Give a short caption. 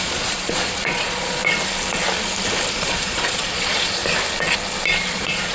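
Vegetables sizzling in a brass pan as they are sautéed with sambar powder and turmeric, stirred with a wooden spatula. The spatula knocks and scrapes on the metal now and then.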